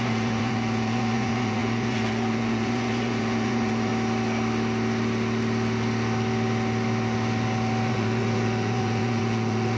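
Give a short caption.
Car crusher's engine-driven hydraulic power unit running under load with a steady hum as the press lid lifts off a flattened car.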